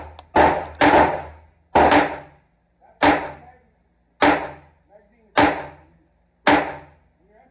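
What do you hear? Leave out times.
A GSG 1911-22 .22 LR semi-automatic pistol firing about seventeen single shots in a string.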